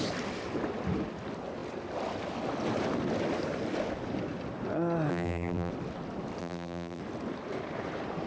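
Sea waves washing against a rocky cliff, with wind on the microphone.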